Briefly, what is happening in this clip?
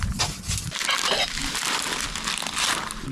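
Small fire of sticks and dead fern crackling in a lightweight titanium wood-burning stove, with irregular sharp pops and clicks. A metal cooking pot's lid is handled on top of it.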